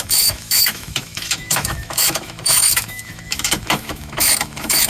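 Hand socket ratchet on an extension clicking in a series of short bursts as its handle is swung back and forth, backing out 10 mm nuts.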